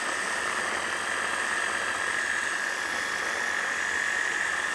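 Electric mini chopper running steadily, its blades blending basil pesto in the bowl, with a constant high motor whine over a whirring hiss.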